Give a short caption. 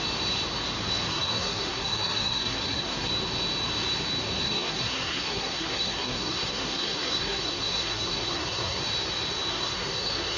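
Boeing 767 jet engines running at taxi power.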